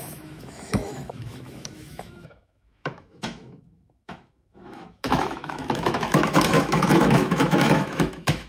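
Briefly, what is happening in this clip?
A baby's short vocal sound, its pitch wavering up and down.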